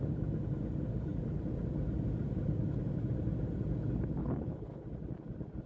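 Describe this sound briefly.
Boat engine running with a steady drone while the boat moves along the river.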